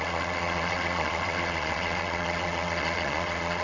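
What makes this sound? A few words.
truck engine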